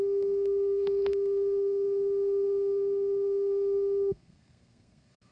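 Steady reference tone recorded on the head of a broadcast videotape over the slate, a line-up signal for setting audio levels. It cuts off suddenly about four seconds in, leaving faint tape hiss.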